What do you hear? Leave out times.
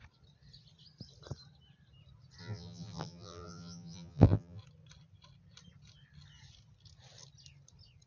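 A few sharp knocks and small metallic clicks as hands and tools handle a stopped Lion Brand diesel engine around its fuel filter and pipes.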